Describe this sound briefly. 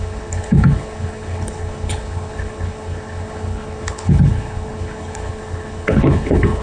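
Computer keyboard keystrokes and mouse clicks, a few dull knocks among faint sharper clicks, over a steady electrical hum from the recording setup.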